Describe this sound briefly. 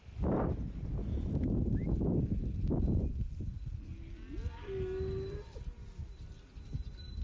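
Wind buffeting the microphone, swelling loudest mid-way.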